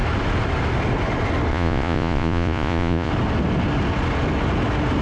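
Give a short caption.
Rental racing kart's engine running hard on track, loud and continuous, its pitch shifting a little with throttle and speed.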